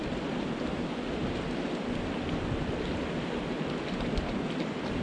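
Steady rush of river water running over a rocky riffle.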